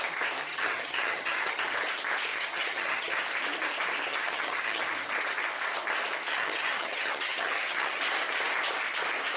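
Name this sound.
applause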